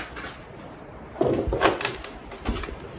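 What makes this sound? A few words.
footsteps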